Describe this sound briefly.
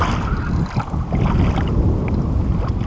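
Wind rumbling on the microphone, with water lapping against a kayak hull and a few light knocks.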